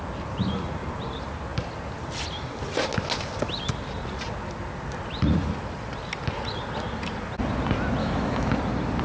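Tennis ball bouncing on a hard court: a few sharp knocks a third of the way in, then a louder dull thump a little past halfway.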